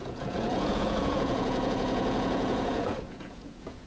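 Janome sewing machine stitching through a jacket sleeve's hem: it speeds up over the first half second, runs at an even, fast stitching rate, and stops abruptly about three seconds in.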